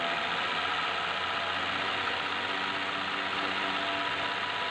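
Diesel injection pump test bench running steadily, driving a Hino inline fuel injection pump during calibration.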